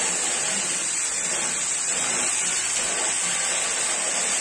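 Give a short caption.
Handheld electric drill with a high-speed steel burr bit running steadily, spinning free before it is put to the wood.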